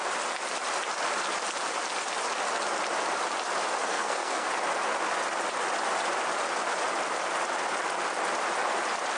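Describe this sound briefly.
Heavy rain pouring on a tipi tent and the grass around it.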